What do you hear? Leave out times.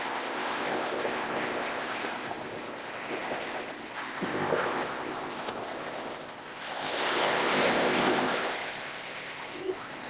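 Small sea waves breaking on a pebble beach.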